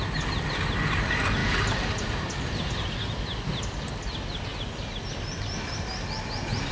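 A bird calling in several runs of quick, short, falling chirps, over the low rumble of a diesel locomotive's engine as it moves away.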